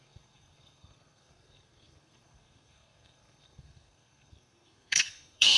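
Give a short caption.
Black francolin (kala teetar) giving its loud call.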